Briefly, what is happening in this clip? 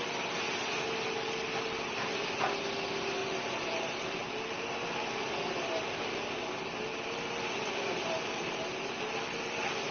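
Compressed-air spray gun hissing steadily as it sprays finish.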